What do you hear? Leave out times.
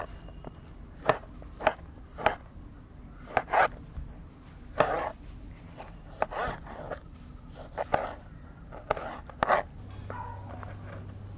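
Knife chopping on a wooden cutting board.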